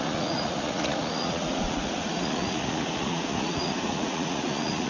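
Steady rush of a small, shallow river's flowing water, with faint short high chirps every second or so and a couple of light clicks.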